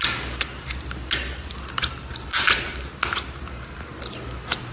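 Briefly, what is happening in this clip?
Store-bought yellow slime being pressed and worked inside its small plastic container, giving irregular sticky clicks and crackles of slime and plastic.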